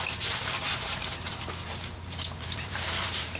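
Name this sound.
paper napkin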